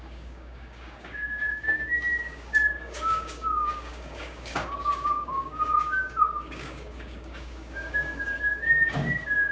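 A whistled tune in two descending phrases of held notes, with a couple of sharp knocks from objects being handled.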